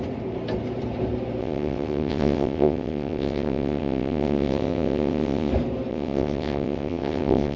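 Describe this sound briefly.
Hydraulic excavator's diesel engine running steadily under working load.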